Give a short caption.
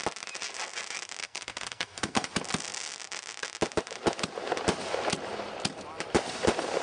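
Consumer aerial fireworks bursting in quick succession.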